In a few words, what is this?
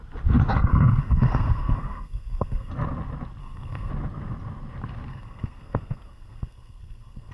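handling noise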